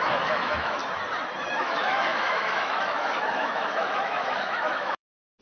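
Sitcom-style laugh track: a studio audience laughing together, starting a moment in, loud and steady, then cut off abruptly about a second before the end.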